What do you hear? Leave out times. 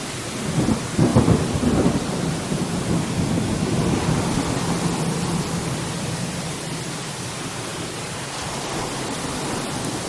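Thunderstorm: steady rain hissing, with two rolls of thunder.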